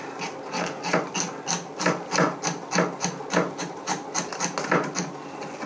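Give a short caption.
Knives scraping fish on a wooden tabletop.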